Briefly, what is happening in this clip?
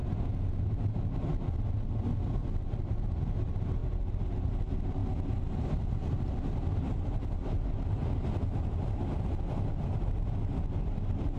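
Passenger train running along the track, heard from on board: a steady, loud low rumble of wheels and carriage.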